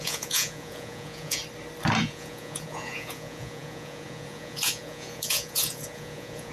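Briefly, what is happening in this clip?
Cabbage leaves being peeled and snapped off a head of cabbage by hand: scattered faint crisp crackles and snaps.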